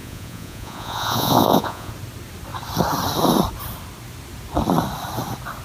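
Small dog snoring in its sleep: three slow snoring breaths about two seconds apart, the first the loudest.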